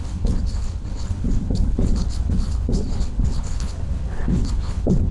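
Marker pen writing on a whiteboard by hand: a quick run of short strokes and taps as words are written out.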